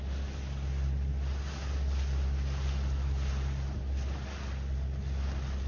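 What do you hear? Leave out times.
Boat engine running steadily, a low hum, with wind gusting on the microphone and water splashing against the hull.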